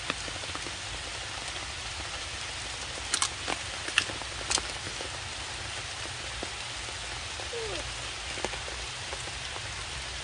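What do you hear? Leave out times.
Steady rain falling on wet stone and forest leaves, with frequent sharp taps of single heavy drops landing close by.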